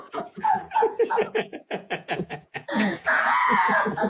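Several men laughing hard in quick rhythmic bursts, rising to a louder, higher-pitched stretch of laughter about two and a half seconds in.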